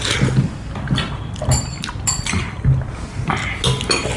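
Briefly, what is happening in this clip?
Close-up eating of noodle soup: a metal fork clinking and scraping in a bowl, with a few short slurps and chewing between the clinks.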